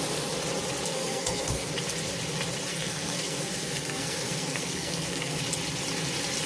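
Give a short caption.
Yellow croaker frying in oil in a pan, a steady sizzle.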